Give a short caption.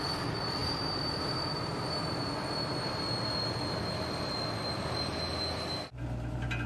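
Crawler combine harvester running with a high, steady whine that drifts slightly lower.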